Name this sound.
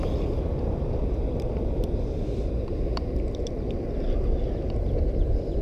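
unhooking fish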